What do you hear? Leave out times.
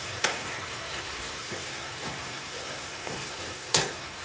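Bamboo shoots in sauce simmering in a frying pan, a steady sizzling bubble, with scattered sharp clicks and knocks, about seven.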